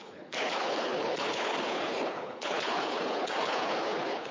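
A Metro Arms 1911 pistol firing a string of shots, about one a second, each shot's blast ringing on until the next. These are the opening shots of a timed IPSC stage.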